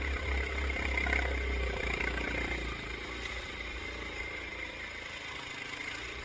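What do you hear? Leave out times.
Yamaha Grizzly 700 ATV's single-cylinder engine pulling under load through a deep, muddy waterhole, with water splashing around the quad, heard from inside a waterproof camera housing.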